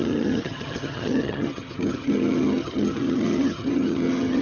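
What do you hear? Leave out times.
KTM dirt bike engine being ridden up a trail, its revs rising and falling constantly with the throttle.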